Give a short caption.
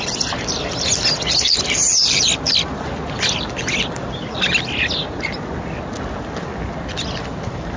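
Common starlings calling.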